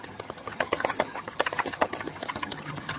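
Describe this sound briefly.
White plastic rice paddle stirring thick, wet bait batter in a plastic bowl: a quick, irregular run of clacks and taps as the paddle knocks and scrapes against the bowl.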